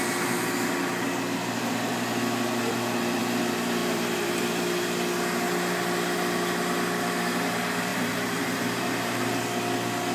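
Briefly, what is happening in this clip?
Sand-blast cabinet equipment running: a steady motor drone with a hum.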